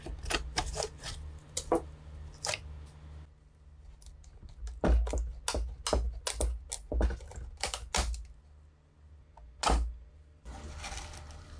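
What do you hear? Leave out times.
Hand tools prying, tapping and scraping on old wood and metal fittings of a wooden cabinet: irregular clicks, knocks and scrapes.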